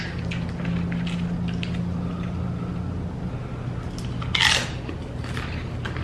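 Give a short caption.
A person eating nacho tortilla chips close to the microphone.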